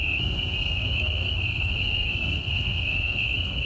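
A faint, distant chorus of spring peepers: many high peeping calls overlapping without a break.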